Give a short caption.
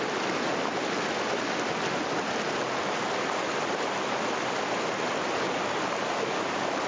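Fast creek running over rocks: a steady, loud rush of water.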